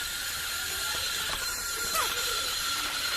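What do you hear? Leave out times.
Small DC gear motors of a home-built Arduino robot car whining steadily as the car drives over a dirt yard.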